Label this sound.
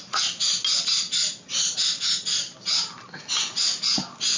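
parrot chick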